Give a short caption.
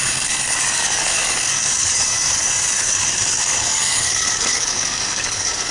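Battery-powered TrackMaster toy engine's motor and gearbox whirring steadily as it runs along plastic track pulling trucks. A few clicks come first.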